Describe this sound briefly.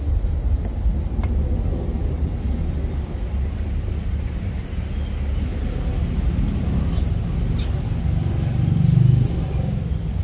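An insect trilling steadily in a high, fast-pulsing, unbroken trill, over a low background rumble.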